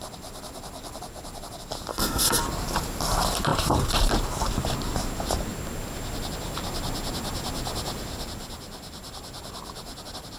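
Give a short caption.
Coloured pencil shading on paper: a soft scratching in two stretches.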